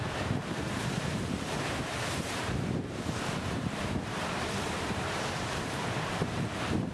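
Storm wind buffeting the microphone in loud gusts, over the noise of a rough sea breaking in the harbour.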